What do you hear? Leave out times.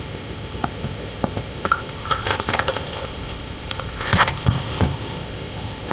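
Hand-squeezed vacuum pump clicking with each stroke as it draws air out of a mason jar.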